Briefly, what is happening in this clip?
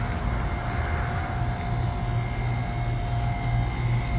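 A machine running steadily nearby: a low droning hum with a faint whine held over it.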